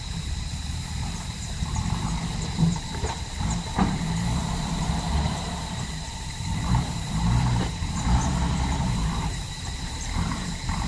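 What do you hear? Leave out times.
A four-wheel drive's engine working at low speed as it crawls over creek-bed boulders.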